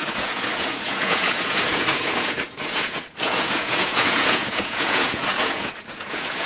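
Tissue paper wrapping in a cardboard shoe box rustling as hands unfold it from around a pair of shoes. The rustling is continuous, with two short pauses about two and a half seconds in.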